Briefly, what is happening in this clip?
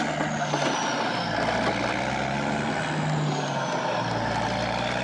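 A truck engine revving up and down, its pitch rising and falling, over a steady rushing noise.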